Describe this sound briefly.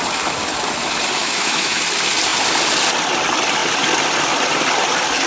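Spring water running steadily in a shallow stream, with a constant rushing trickle.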